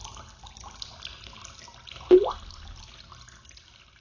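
Water trickling with many small quick drips. About halfway through, one louder water drop plops, its pitch rising, as the sound of a drop falling into water.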